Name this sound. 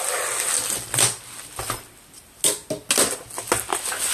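plastic wrap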